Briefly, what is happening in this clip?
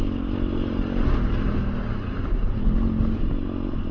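Pit bike engine revving hard as it rides a dirt motocross track, the pitch repeatedly rising and falling as the rider opens and closes the throttle and changes gear.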